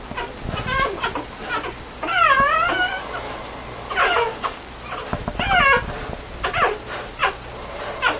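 Three-week-old puppies squeaking and whimpering while nursing. A string of short, high, falling cries comes every second or so, with one longer, wavering whine about two seconds in.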